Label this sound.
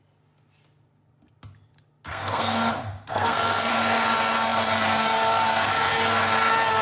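hand blender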